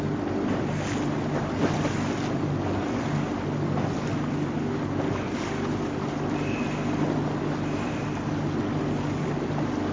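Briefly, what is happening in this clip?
A boat's engine running steadily with a low drone, under a continuous rush of water and wind noise.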